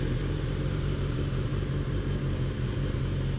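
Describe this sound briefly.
Sport motorcycle engines idling.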